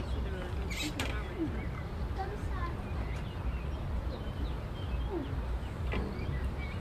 Soundscapes > Urban
Subject : Ambience of the newly built bridge connecting the Cathedral and Pratgraussal sitting near the middle facing east. Quite a few people due to it being recently opened (near the 28th of may) Along with a Triathlon event going on. Date YMD : 2025 06 09 (Monday) Location : Pratgraussal Albi 81000 Tarn Occitanie France. Outdoors Hardware : Tascam FR-AV2, Soundman OKM1 Binaural in ear microphones. Weather : Clear sky 24°c ish, little to no wind. Processing : Trimmed in Audacity. Probably a 40hz 12db per octave HPF applied. (Check metadata) Notes : That day, there was a triathlon going on.